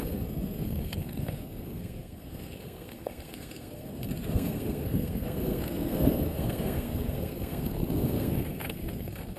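Mountain bike descending a rough dirt singletrack: tyres rolling and chattering over dirt and rocks, with wind rumbling on a helmet-mounted camera's microphone and a few clicks from the bike. The noise grows louder about halfway through as the pace picks up.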